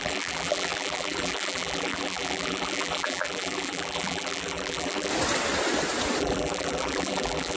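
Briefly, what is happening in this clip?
Steady rush of a flowing stream.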